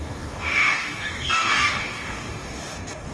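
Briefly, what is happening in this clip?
Lyrebird singing.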